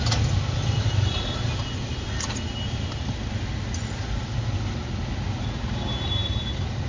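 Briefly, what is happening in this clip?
Steady low rumble of passing street traffic, with a few sharp clicks of a knife striking the cutting surface as fruit is sliced.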